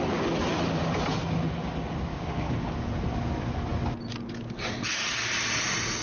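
Electric commuter train rolling past on the track, its running noise fading as it moves away. After a break, a loud hiss of air starts about four and a half seconds in from an electric train standing at a platform and tails off over the next two seconds, over a low steady hum.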